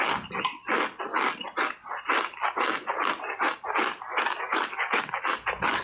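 Close-up chewing of foam ice coated thickly in matcha powder: soft, steady crunches at about three a second.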